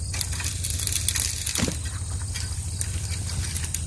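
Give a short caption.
Steady, high-pitched summer insect chorus over a low, steady rumble.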